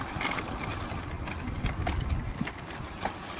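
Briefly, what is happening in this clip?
Outdoor background noise: a steady low rumble with scattered light clicks and taps.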